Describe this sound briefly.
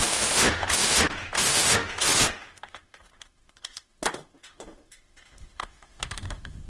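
Uzi submachine gun firing short full-auto bursts.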